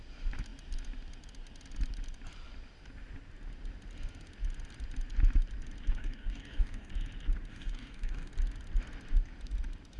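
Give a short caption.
Penn Senator 12/0 conventional reel working under the load of a hooked shark on 80 lb line, its gears and ratchet clicking.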